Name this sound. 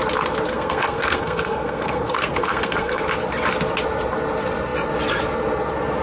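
ice pack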